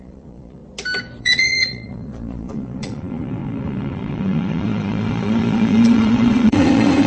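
Ninja AF101 air fryer starting up: beeps from its control panel about a second in, then its fan and heater come on with a whir that grows louder and rises in pitch as the fan spins up, stepping up once more near the end.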